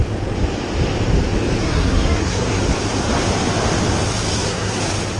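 Sea surf breaking and washing over coastal rocks, a steady rushing hiss that swells about two thirds of the way through, with wind rumbling on the microphone.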